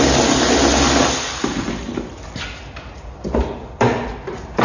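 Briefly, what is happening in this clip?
Clatters and knocks of hands and tools at the crashed car's front end.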